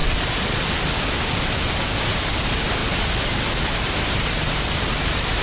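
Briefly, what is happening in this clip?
Loud, steady static hiss spread evenly across all pitches, with a low hum beneath it.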